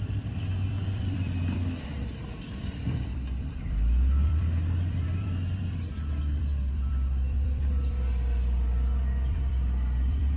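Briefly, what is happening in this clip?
Heavy diesel engine of a wheel loader running and surging under load as it pushes fill, the low rumble swelling and easing several times.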